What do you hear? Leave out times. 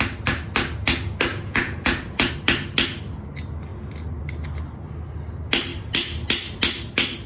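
Sharp metallic clicks of a steel pick and small screwdriver prying and picking at a spring-type oil passage plug in a VG30DE engine block.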